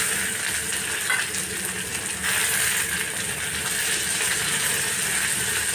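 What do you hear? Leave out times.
Chopped tomatoes hitting hot oil in a metal kadai with a sudden sizzle, settling into a steady frying hiss.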